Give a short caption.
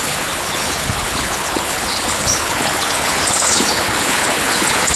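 A bird chirping faintly.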